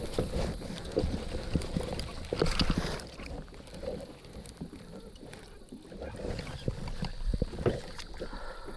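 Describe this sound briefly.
Water splashing and lapping against a plastic fishing kayak, with irregular knocks and clunks against the hull, as a hooked fish is fought up to the boat on a baitcasting rod.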